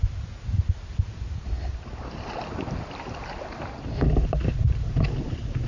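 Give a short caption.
Waves sloshing and slapping against a kayak's bow and its bow-mounted action camera housing, which briefly goes under.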